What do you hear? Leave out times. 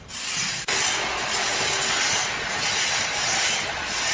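Large log band saw mill running.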